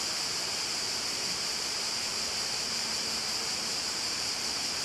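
Steady, even hiss of background noise, strongest in the upper range, with no distinct event.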